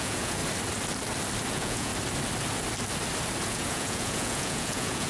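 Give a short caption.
Heavy rain pouring steadily in a thunderstorm, a dense even hiss of rain hitting the ground and surfaces.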